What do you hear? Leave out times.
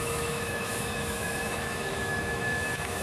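Floor sanding machine running: a loud, steady hiss with a constant high motor whine.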